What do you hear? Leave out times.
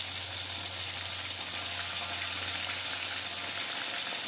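Battered chicken pieces deep-frying in hot oil in a wok: a steady sizzling hiss.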